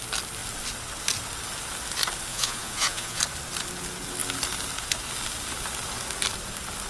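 New York strip steaks searing on a hot Blackstone 22-inch griddle's flat steel top, sizzling steadily with scattered small pops.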